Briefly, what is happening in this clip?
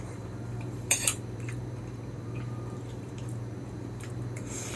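Spoon and fork clinking and scraping against a plate during eating: a few short, sharp clinks.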